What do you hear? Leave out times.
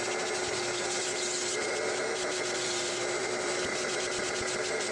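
Shop vacuum running steadily with a constant motor hum and a rushing hiss as its crevice tool sucks and rubs over car floor carpet.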